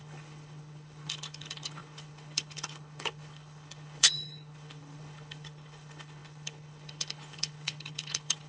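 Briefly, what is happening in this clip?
Scattered small clicks and light metallic rattles of hands working on parts inside an amplifier chassis.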